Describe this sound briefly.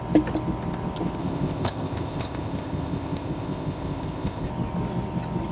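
Steady hum of a boat's engine running.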